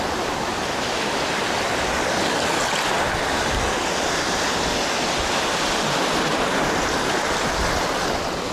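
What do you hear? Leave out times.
Sea waves washing, with wind buffeting the microphone.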